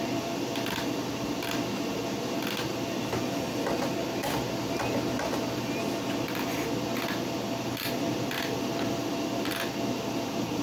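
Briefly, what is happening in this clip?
Old desktop PC running with a steady fan hum, broken by about a dozen sharp, irregularly spaced clicks.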